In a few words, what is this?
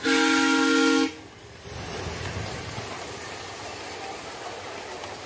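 train whistle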